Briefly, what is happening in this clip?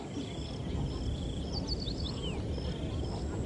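Rural outdoor ambience: insects chirping in short, evenly repeated pulses, with birds calling in quick clusters of falling notes a few times, over a low steady rumble.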